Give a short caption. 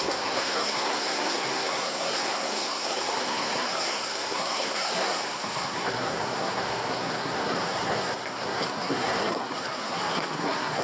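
Kayak running a low river rapid.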